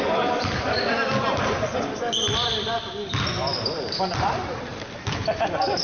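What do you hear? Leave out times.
Basketball bouncing on a hardwood gym floor in a series of short knocks, with players' voices and calls echoing in the hall.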